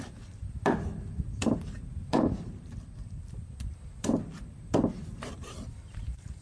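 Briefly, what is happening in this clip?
Meat cleaver chopping a whole raw chicken through flesh and bone on a thick wooden chopping block.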